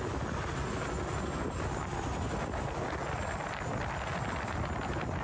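Saen Saep canal passenger boat underway, its engine running in a steady loud rumble, with wind on the microphone.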